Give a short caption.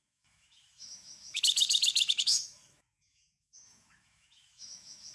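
Flamboyan (wergan Jawa) songbird singing: two runs of about five quick down-slurred whistles.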